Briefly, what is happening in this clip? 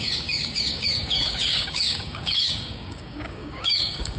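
Flock of rose-ringed parakeets calling.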